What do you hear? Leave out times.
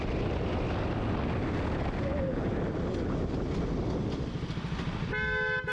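Steady wind and traffic noise.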